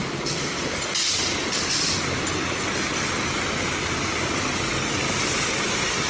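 Fire hose jet spraying water in a steady hiss, with a short louder burst of noise about half a second in.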